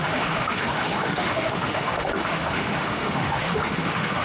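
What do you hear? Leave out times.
A cat eating at a bowl.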